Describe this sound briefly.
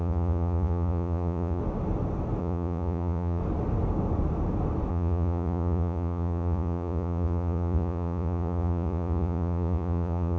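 Car driving at highway speed, a steady low rumble of tyre and road noise with no changes.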